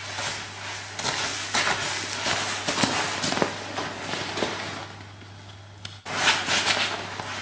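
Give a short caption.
Scattered clinks and knocks of a metal pot lid being handled on a small wood-burning stove, with a few faint voices in between.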